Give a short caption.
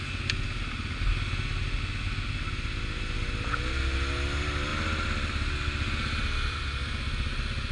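ATV engine running at steady trail speed.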